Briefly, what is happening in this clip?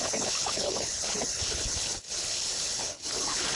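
Kitchen tap water running into a stainless steel sink as a mug is rinsed under the stream.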